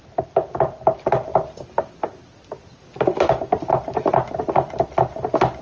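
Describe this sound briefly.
A glass pitcher set down on a wooden board with one sharp knock.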